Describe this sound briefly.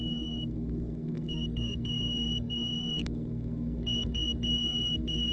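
Morse code identifier of the Agnew VOR navigation station (AGW) heard over the aircraft's omni receiver: a high steady tone keyed on and off in short and long beeps, the group repeating. Under it runs a steady low drone of aircraft engine noise.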